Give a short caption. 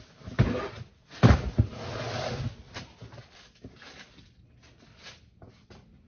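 Belongings being handled and moved about: irregular knocks, thuds and rustling, with footsteps, in a small echoing room.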